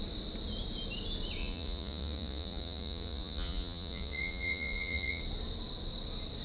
Zhonggua Rd., Puli Township - Bird calls
Early morning, Bird calls